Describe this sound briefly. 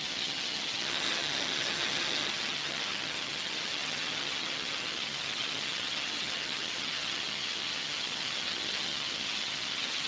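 Waterfall and whitewater rapids rushing over boulders, a steady, even rush of water.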